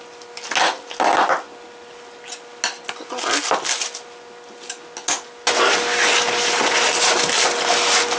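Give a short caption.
Steel spring clamps being squeezed open and pulled off a glued wooden disc: a quick series of sharp metallic clacks.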